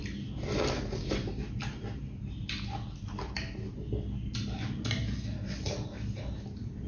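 Close-miked eating sounds: wet chewing and lip smacking, a run of short clicks and squishes, over a steady low hum.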